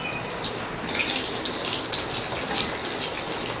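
Potato chunks deep-frying in hot oil, a steady sizzle that grows fuller about a second in.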